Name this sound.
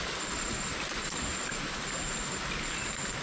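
insect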